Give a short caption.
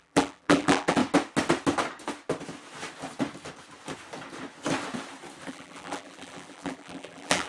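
Cardboard box being struck with an elbow.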